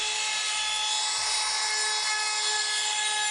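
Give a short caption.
Milwaukee cordless compact router running at full speed as its bit cuts a slot through crown moulding, a steady high motor whine.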